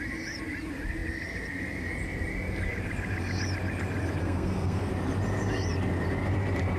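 Tropical forest ambience: a bird repeats a short rising call about once a second over a steady high drone. A low hum grows steadily louder toward the end.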